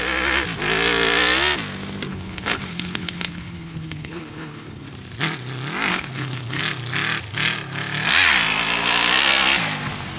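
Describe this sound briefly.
Off-road buggy's Honda CBR1000RR inline-four superbike engine revving as the buggy is driven.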